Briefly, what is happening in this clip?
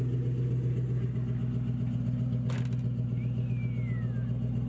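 Tow truck engine idling steadily, a constant low hum.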